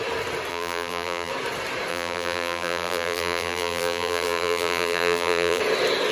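O gauge model steam locomotive, Southern 4501, pulling passenger cars on three-rail track: a steady running and rolling rumble that grows louder as the train draws near and passes.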